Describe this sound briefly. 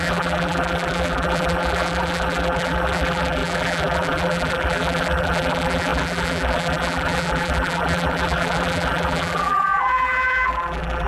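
Airport crash tender's diesel engine idling steadily with an even low throb.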